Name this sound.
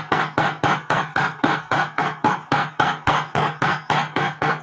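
hammer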